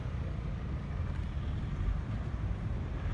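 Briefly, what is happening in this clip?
Steady road traffic on a busy high street: cars, vans and buses running and passing close by, with a deep continuous rumble.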